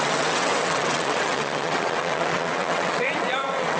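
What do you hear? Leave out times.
D13E diesel locomotive running with a loud, steady engine drone and low hum.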